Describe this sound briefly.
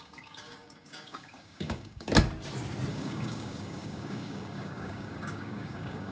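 Smeg SA663X dishwasher running its pre-wash rinse, with a steady hum of the circulation pump and water spraying inside.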